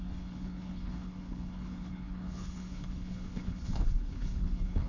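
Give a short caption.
Electric motor of a Nissan X-Trail's panoramic sunroof running with a steady hum inside the cabin.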